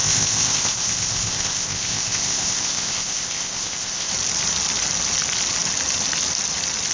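Ground-level fountain jet spraying steadily, the water splashing against a dog's body and onto wet paving.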